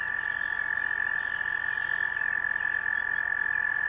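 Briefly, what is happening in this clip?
Frog chorus.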